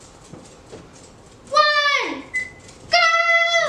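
Three high-pitched, drawn-out vocal calls, each held on one note and then dropping sharply in pitch as it ends.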